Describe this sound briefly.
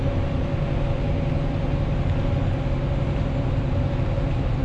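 MAZ-103 city bus driving at speed, heard from inside the passenger cabin: a steady low rumble of engine and tyres.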